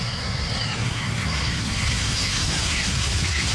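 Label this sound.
seagull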